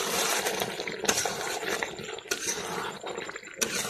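Chicken pieces sizzling in masala in a kadai as they are stir-fried, with a spatula scraping and clinking against the pan about three times.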